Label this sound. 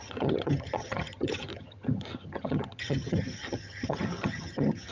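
boat hull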